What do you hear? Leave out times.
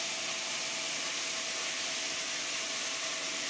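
Large water-cooled circular diamond saw cutting a stone block.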